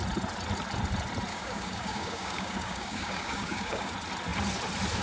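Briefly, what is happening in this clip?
Small boat's outboard motor idling steadily under a rumble of wind and water.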